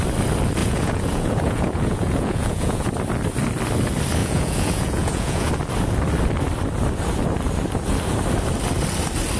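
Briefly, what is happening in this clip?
Honda TMX 125's single-cylinder four-stroke engine running steadily at cruising speed, with wind rushing over the microphone.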